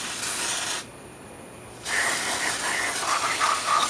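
Aerosol can of carburettor cleaner spraying in two bursts of hiss: the first stops about half a second in, and the second starts about one and a half seconds in and runs until just before the end.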